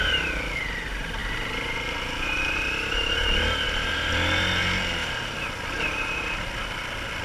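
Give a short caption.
Motorcycle engine running as the bike rides along, its pitch slowly rising and falling, over a steady low rumble.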